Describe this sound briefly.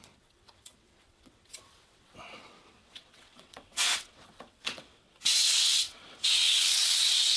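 Compressed air hissing, blown under a motorcycle handlebar grip to lift it off the throttle tube: a few short blasts.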